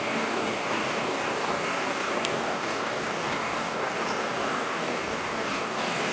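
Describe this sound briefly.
Motor traffic and the tour bus's own engine, heard from its open upper deck: a steady wash of engine and road noise.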